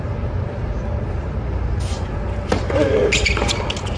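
Low steady rumble of a hushed stadium, then, just past the middle, a few sharp knocks of a tennis ball bounced on a hard court, with a brief voice among them.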